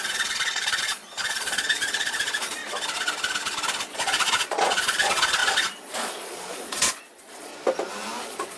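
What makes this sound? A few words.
handsaw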